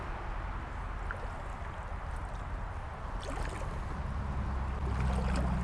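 Shallow creek water sloshing and splashing around a person's legs as they wade, with a few small splashes and a low rumble that grows louder about five seconds in.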